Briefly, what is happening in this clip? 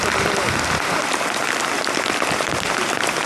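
Steady rain, with many separate drops striking close by as short ticks over the hiss.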